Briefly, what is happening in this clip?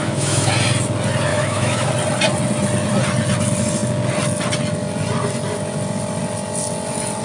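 A 12-volt DC mini water pump running with a steady hum, while its jet hisses and splatters against a scooter's wheels and bodywork, the spray louder in short spurts now and then.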